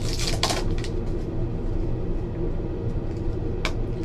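Foil trading-card pack wrapper crinkling as it is torn open, loudest in the first second, followed by quieter handling of the cards and a single sharp click near the end.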